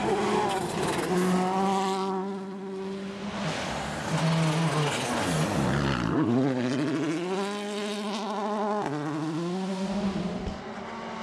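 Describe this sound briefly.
Volkswagen Polo R WRC rally cars' turbocharged four-cylinder engines at full attack on a special stage, pass after pass. The engine note climbs and drops over and over as the cars shift through the gears, with short lulls between passes.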